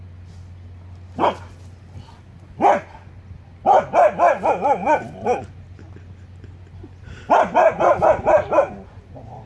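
Huskies barking and yipping excitedly: a single bark about one and a half seconds in and another a second later, then three runs of quick, rapid-fire yelping barks.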